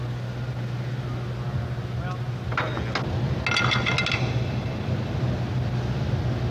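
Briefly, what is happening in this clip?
A steady low hum under faint, indistinct voices.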